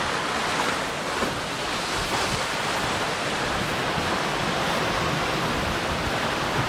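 Ocean surf washing and breaking against a rocky shoreline, a steady rushing wash, with wind buffeting the microphone in low rumbling gusts.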